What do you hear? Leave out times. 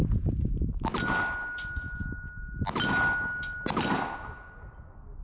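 Four gunshots.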